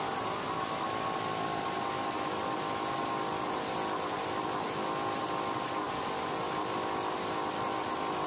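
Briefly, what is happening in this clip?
Two-stroke '6200' petrol chainsaw engine running steadily at a fast idle with its silencer removed, while the carburetor's upper adjusting screw is loosened to bring down the racing idle.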